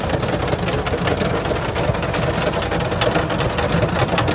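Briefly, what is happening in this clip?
A tractor-driven mixer feeder wagon running: a steady low engine drone under a continuous rattle and clatter from the mixing drive.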